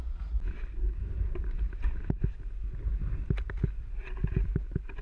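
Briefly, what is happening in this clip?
Snowboard sliding and scraping over rough snow, with a steady low wind rumble on the helmet-mounted action camera's microphone.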